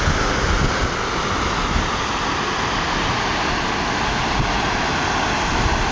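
Mountain creek rushing over rocks, a steady whitewater noise, with wind gusting on the microphone that eases about half a second in.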